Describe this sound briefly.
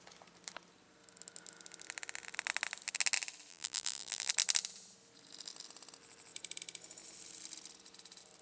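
Leftover plastic being picked, peeled and snapped off small 3D-printed plastic parts by hand: irregular crackling and clicking.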